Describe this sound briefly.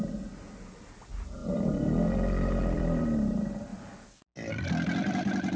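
Crocodile growling.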